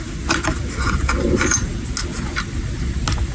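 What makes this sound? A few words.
toothbrush ring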